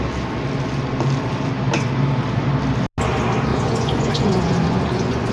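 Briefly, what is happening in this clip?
Plastic spatula stirring wet, sauce-coated instant noodles in a stainless steel pan, with scattered sharp clicks as it knocks against the metal, over a steady low hum.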